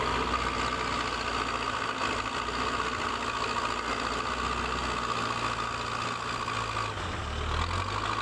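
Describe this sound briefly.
Terex TLB 740S backhoe loader's diesel engine running through a loading cycle, its pitch rising and falling with a whine as the throttle changes.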